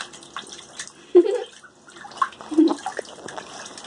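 Ducklings paddling and dabbling in shallow bathtub water: small splashes, drips and clicks, with two short louder sounds about a second and a half and three seconds in.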